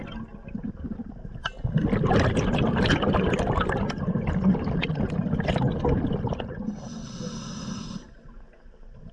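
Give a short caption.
Scuba diver breathing air through a regulator underwater.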